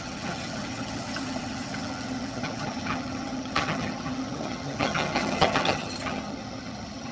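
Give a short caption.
Hyundai crawler excavator's diesel engine running steadily with a constant hum.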